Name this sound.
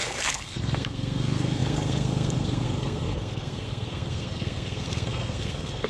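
palm fronds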